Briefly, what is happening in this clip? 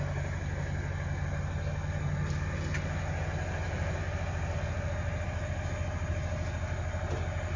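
Laden truck's engine droning steadily as it drives, heard from inside the cab along with road noise.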